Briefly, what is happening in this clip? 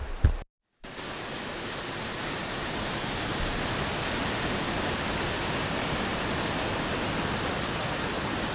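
Steady rushing of a creek and waterfall.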